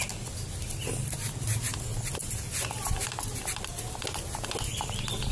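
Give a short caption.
Small scattered clicks and scrapes of a screwdriver turning the screws into the plastic rear end cap of a hand angle grinder, with the tool being handled.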